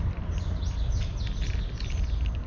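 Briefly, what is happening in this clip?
Cats crunching dry kibble from plastic bowls: irregular clusters of sharp, crackly crunches over a steady low background rumble.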